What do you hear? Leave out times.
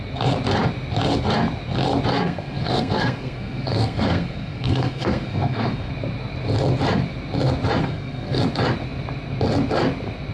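Kitchen knife chopping asparagus stalks into small pieces on a wooden cutting board.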